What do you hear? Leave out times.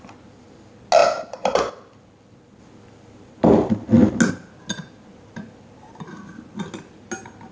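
A metal spoon knocking and scraping against a glass jar of strawberry preserves and a plate, in sharp clinks.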